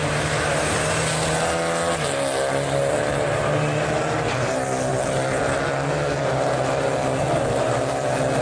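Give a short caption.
Several Renault Clio rallycross race cars lapping the circuit, their engines running hard, with pitch rising and falling as they accelerate and lift.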